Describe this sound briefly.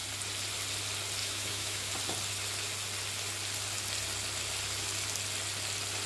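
Chopped onions, garlic and tomatoes frying in oil in a clay pot, a steady even sizzle.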